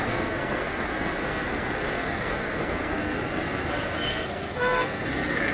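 Steady wind and road noise from a motorcycle being ridden at about 55 km/h. A short vehicle horn toot sounds about five seconds in.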